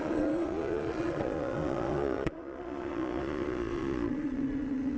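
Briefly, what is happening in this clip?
Kawasaki ZX-25R 250 cc inline-four sport bikes with a wasp-like engine note. First several engines rev up and shift through the gears pulling away together.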